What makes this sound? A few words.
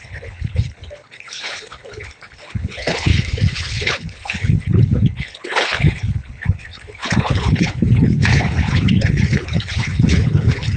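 water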